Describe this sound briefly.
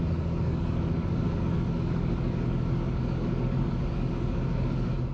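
Diesel engine of a Western Star 4900SF heavy-haul truck running steadily as it pulls a loaded trailer down the road, with tyre and road noise.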